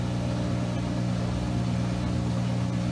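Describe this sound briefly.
Maytag MHW5630HW front-load washer spinning its drum at high speed, around 1160 RPM: a steady hum of motor and drum.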